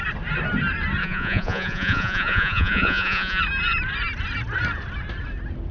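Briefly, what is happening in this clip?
A flock of gulls calling.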